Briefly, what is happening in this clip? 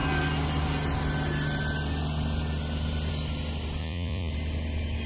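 Kubota BX23S compact tractor's three-cylinder diesel engine running at a steady speed as the tractor drives back and forth.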